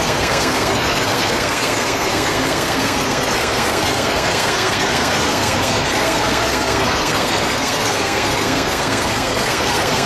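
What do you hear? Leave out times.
Torrential downpour: heavy rain falling in an even, steady hiss.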